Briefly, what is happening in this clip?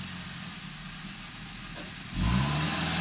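An engine already running at idle.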